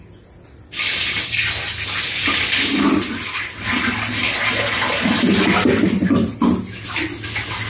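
Water running and splashing in a steady rush. It starts about half a second in and fades away near the end.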